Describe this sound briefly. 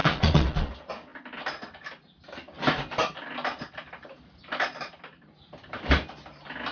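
Harley-Davidson Ironhead Sportster's cold V-twin being kick-started over and over.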